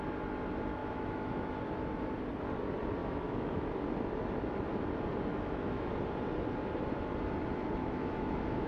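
Motorcycle riding at highway speed in sixth gear, heard through a helmet microphone muffled by a latex glove: steady wind rush and engine drone, with the engine's tones holding a near-constant pitch.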